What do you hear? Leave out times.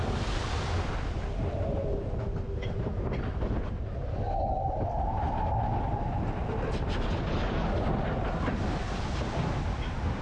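Matterhorn Bobsleds coaster car running along its tubular steel track: a steady rumble of the wheels with clacking, and wind buffeting the microphone.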